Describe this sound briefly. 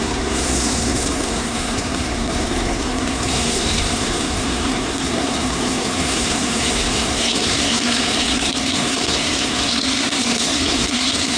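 Breaded sausage pieces deep-frying in a pan of hot oil.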